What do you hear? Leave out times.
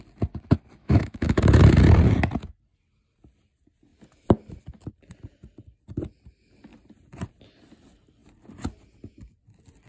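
Cardboard box being handled and opened by hand: scraping, rustling and tearing.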